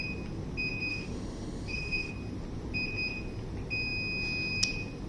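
Daikin VRV indoor unit's buzzer answering the remote in error-check mode: four short beeps about a second apart as the codes are stepped through, then one long beep about three and a half seconds in. The long beep marks A8 as the stored error code. A small click comes near the end.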